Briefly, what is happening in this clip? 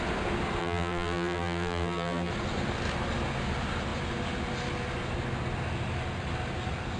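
Sounder commuter train of bilevel coaches pulling out of the station.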